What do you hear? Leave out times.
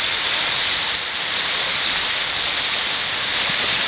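Rapids of a river in flood, running a meter above normal.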